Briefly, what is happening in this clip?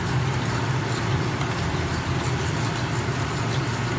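A spoon stirring a flour-and-milk white sauce in a metal saucepan.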